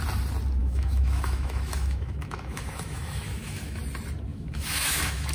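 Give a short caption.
Sand being poured from a package into a plastic rice-bag liner, with the plastic crinkling and rustling.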